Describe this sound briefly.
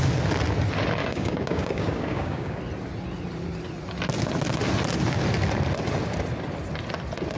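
Fireworks display: aerial shells launched and bursting in rapid, continuous succession, booms mixed with crackle.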